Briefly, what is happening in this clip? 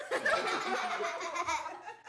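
Several people laughing together.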